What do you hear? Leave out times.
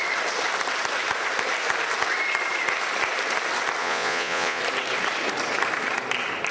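Audience applauding.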